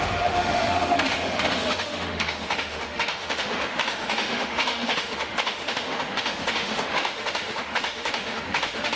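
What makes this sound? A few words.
train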